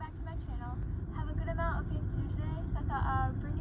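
A girl talking inside a car's cabin over a steady low rumble from the idling car.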